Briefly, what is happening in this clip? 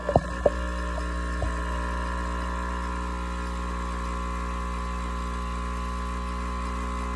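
Dolce Gusto capsule machine's pump running steadily with a buzzing hum as it dispenses a frothy milk drink in a thin stream into a glass mug.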